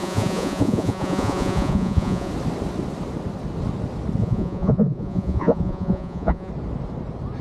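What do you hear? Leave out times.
Rushing water and breaking surf as a foil board rides a small wave, with wind buffeting the camera's microphone.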